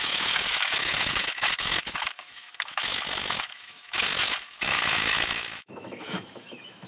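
Hand sanding with 120-grit sandpaper along the cut edge of a hatch opening in a plastic kayak deck, a rough scratching in strokes with short pauses, smoothing off the sharp edge. It stops about five and a half seconds in.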